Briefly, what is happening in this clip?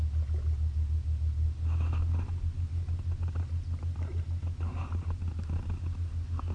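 Low, steady rumble of wind buffeting the camera microphone.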